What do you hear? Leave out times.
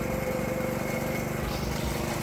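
Motorized sugarcane juice press running steadily, its motor humming as sugarcane stalks are fed through and crushed between its rollers.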